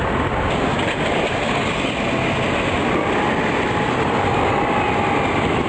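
A vintage Lisbon electric tram (a Remodelado) rolling past close by on street rails: its wheels rumble and clatter steadily over the track. A faint wheel squeal rises and falls in the middle.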